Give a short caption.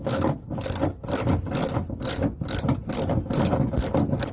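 Small ratchet wrench with a stubby 10 mm socket clicking as it backs out a bumper bolt in the wheel well.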